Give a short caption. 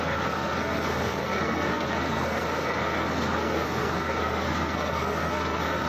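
Borewell drilling rig running steadily with a constant low drone. The drill rod turns in the hole while air blows rock dust up out of the bore, giving an even rushing noise over the engine.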